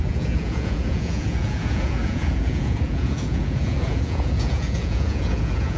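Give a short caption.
Ethanol tank cars of a freight train rolling past: a steady low rumble of steel wheels on rail, with clicking and clatter as the wheels pass over rail joints.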